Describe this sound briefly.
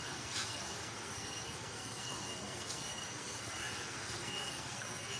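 Steady outdoor background: a low hum under a few thin, steady high-pitched tones.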